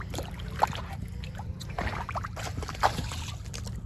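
Water splashing and sloshing at the river's edge as a lake sturgeon is held in the shallows, with two sharp knocks about one and three seconds in, over a steady low rumble.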